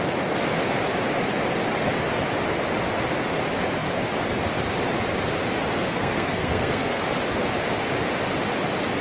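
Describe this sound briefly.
Rough winter sea breaking on the shore: a steady, even rush of heavy surf.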